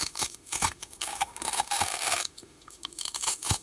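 Close-miked crunching and chewing of a crisp puffed-grain bar, a run of scattered sharp crackles with a short pause about two and a half seconds in.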